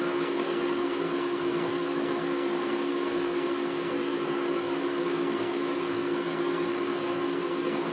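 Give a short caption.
Saltwater aquarium's water pump running with a steady hum, over an even hiss of circulating water.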